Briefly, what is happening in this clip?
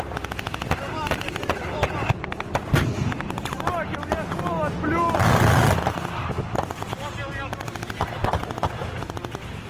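Rapid gunfire, many sharp shots in quick succession, mixed with people's voices and shouts.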